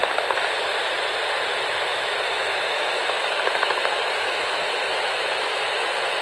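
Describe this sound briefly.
Bat detector hissing steadily.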